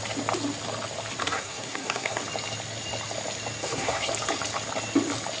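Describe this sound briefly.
Thick red bean and sago porridge bubbling in a pot with many small pops as it is stirred with a ladle, with a few brief knocks of the ladle against the pot.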